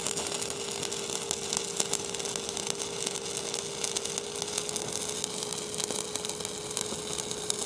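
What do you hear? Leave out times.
Stick-welding arc crackling and sizzling steadily as a coated electrode rod burns a bead onto a steel wear plate, with a steady hum underneath.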